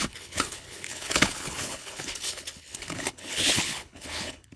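Utility knife slicing through packing tape on a cardboard box, then the tape tearing and the cardboard flaps being pulled open: a run of short scrapes and rustles, with a longer tearing rasp a little past halfway.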